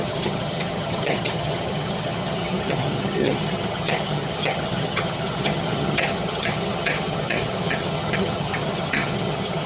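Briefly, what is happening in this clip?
Kitchen knife chopping a bunch of fresh cilantro.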